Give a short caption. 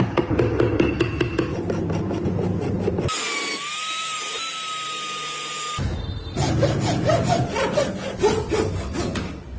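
Hand tools working hardwood: rapid strokes of chisels and carving tools scraping and shaving wood, in several short cut-together stretches.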